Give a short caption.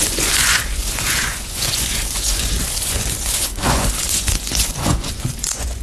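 Dry, crispy recycled soap shavings crushed, squeezed and sifted by hand: irregular crunching and crisp rustling, with a few sharper cracks.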